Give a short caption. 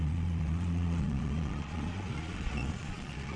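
Dump truck's diesel engine running on the road, towing a loaded-capable tag trailer.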